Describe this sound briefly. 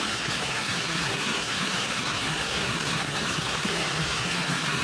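Cessna 172N in flight: its four-cylinder Lycoming engine and propeller drone steadily under a heavy rush of wind over an externally mounted camera.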